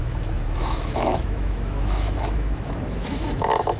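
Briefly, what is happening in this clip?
Hook knife slicing shavings from the inside of a spalted sycamore cup: three short scraping cuts.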